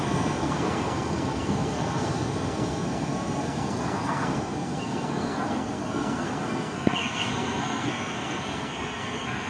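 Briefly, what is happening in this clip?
KTM Komuter Class 92 electric multiple unit running along the rails away from the station, its rumble fading steadily as it recedes.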